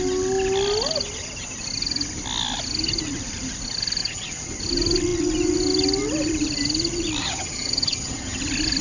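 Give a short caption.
Grassland insects.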